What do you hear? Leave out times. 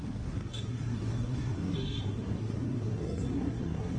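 Steady city street traffic.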